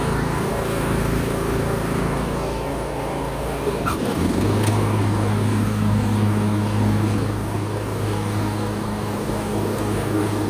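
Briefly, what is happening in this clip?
Craftsman T110 riding lawn mower's engine running as the tractor drives across the grass.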